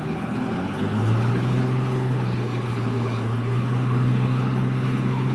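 Dodge Ram dually pickup's engine pulling under load as the truck climbs out of a steep ditch. It revs up about half a second in, then holds a steady pitch.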